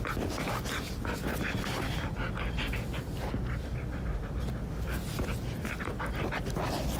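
Husky panting close up during rough play, with irregular short clicks and scuffs of mouthing and fur rubbing against the phone.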